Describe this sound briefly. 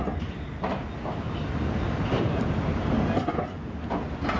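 Cars rolling off a ferry over its steel ramp and the dock's steel deck plates: irregular metal clanks and knocks as the wheels cross the plate joints, over a steady low rumble.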